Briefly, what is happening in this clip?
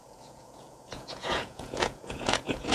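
Close-up chewing of a salmon spring roll in rice paper with crisp raw vegetables.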